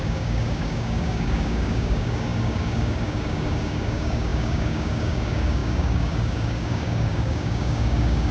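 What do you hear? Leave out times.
Steady low rumble of running machinery with a constant hum.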